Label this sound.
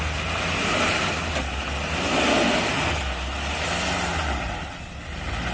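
car engine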